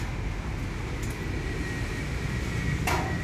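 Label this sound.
traffic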